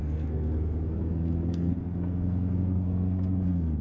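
Corvette V8 engine heard from inside the cabin, droning at a steady pitch under hard driving. Near the end the pitch dips briefly, then climbs steeply as the engine revs up again.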